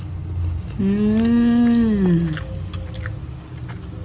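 A woman chewing a mouthful of rice and duck, with small wet mouth clicks. About a second in, a closed-mouth "mmm" of enjoyment lasts about a second and a half, its pitch rising a little and then falling away.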